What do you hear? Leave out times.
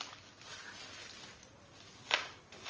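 Packaging wrap crinkling, rustling and tearing as a wrapped item is pulled open by hand, in irregular crackly bursts.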